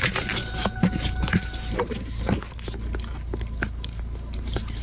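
Handling noise of a phone being moved and repositioned: about five sharp knocks and clicks in the first two and a half seconds, then a few faint ticks, over a steady low rumble.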